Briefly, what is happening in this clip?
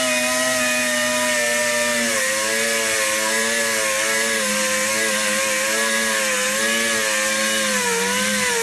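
Ingersoll Rand air die grinder running at speed with a 3M Roloc bristle disc scrubbing paint and rust off sheet steel: a steady high whine over a hiss. The pitch sags and wavers as the disc is pressed into the metal.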